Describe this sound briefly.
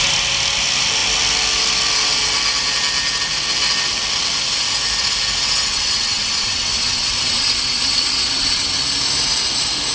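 Handheld angle grinder running continuously with a steady high whine as its disc cuts into a plastered masonry wall, cutting out painted mural fragments so they can be removed.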